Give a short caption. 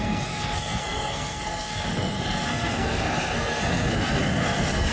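Jakadofsky Pro 7000 model gas turbine in a scale SA 315B Lama RC helicopter running in flight: a steady high-pitched turbine whistle over the rush of the main and tail rotors.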